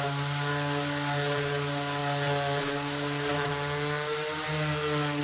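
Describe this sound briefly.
Makita cordless random orbital sander running steadily with a strong hum, its pad sanding a plywood board.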